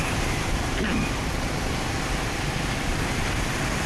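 Steady low rumble of a motorbike riding in city traffic: engine drone mixed with wind and road noise. A short falling voice-like sound comes about a second in.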